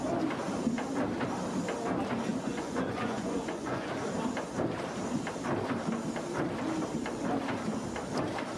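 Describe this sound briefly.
Condenser water churning and splashing in the open hot well as the air pump of a cross-compound steam mill engine discharges it, over the steady running of the engine.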